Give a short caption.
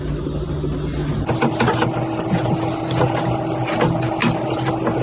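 Light handling noises at a wooden cutting board: a few short knocks and taps.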